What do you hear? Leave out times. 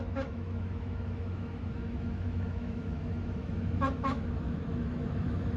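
Track maintenance train running past on the rails.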